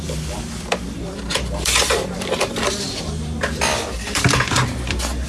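Scattered plastic clicks and knocks as a laptop is handled and turned over, over a steady low hum.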